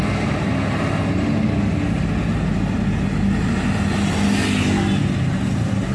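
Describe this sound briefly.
Motor vehicle on the move.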